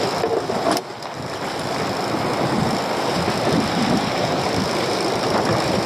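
Steady wind and sea noise on an open boat, with two sharp knocks about half a second and a second in.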